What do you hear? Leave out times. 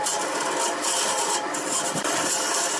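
Turning tool cutting a spinning blank of blue epoxy resin and wood on a Burt wood lathe, peeling off long ribbon shavings: a steady scraping hiss over the lathe's running, with a few sharp ticks.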